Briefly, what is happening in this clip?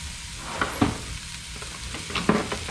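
Wahoo medallions sizzling in hot oil in a cast iron skillet, a steady frying hiss.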